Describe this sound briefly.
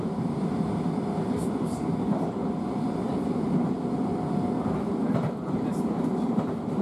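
Interior of a London Underground 1973 Stock train running at speed: a steady rumble of wheels on the track, with a thin steady tone that comes and goes.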